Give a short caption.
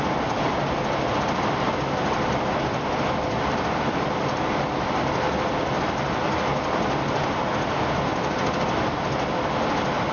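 Steady running noise of a vehicle at cruising speed on the road: tyre and wind noise with a low, even engine drone.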